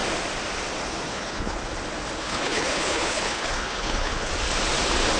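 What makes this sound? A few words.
waves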